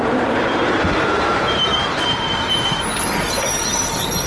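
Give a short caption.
Limousine pulling up: engine and tyre noise.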